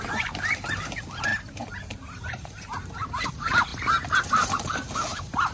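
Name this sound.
duck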